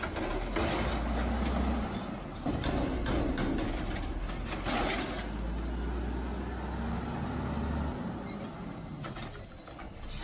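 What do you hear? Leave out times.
Automated side-loading garbage truck's diesel engine running, rising and falling as it pulls up and stops, with air brake hisses. Sharp knocks and clanks come from the arm working the trash carts.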